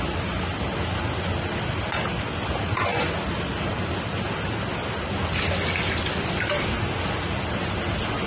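Lemongrass broth simmering in a wok, a steady bubbling hiss, with a few light clicks and knocks around one and a half and two and a half seconds in and again a little past halfway.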